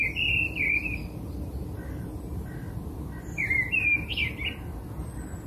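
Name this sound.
bird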